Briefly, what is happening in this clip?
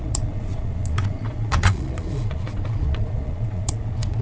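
Computer keyboard and mouse clicks, a scattered, irregular run of single clicks, over a low steady hum.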